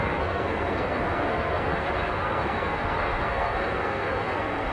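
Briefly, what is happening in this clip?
Boeing 777-300ER's twin GE90 turbofans running at high thrust on the takeoff roll, a steady broad jet roar.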